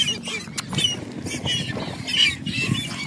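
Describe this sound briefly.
Many birds calling at once: a dense, continuous chorus of short, high squeaky calls.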